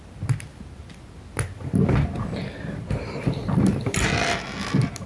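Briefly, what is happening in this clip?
K'nex plastic rods and connectors being handled and snapped together: irregular small clicks and rattles, with a few sharper snaps.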